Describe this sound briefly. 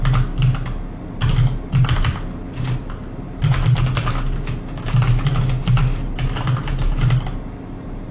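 Typing on a computer keyboard in bursts of keystrokes.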